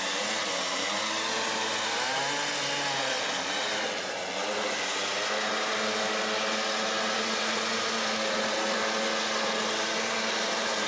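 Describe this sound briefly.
Small two-stroke gas engine of a quarter-scale RC truck running as it drives, its pitch rising and falling with the throttle and holding steady for stretches.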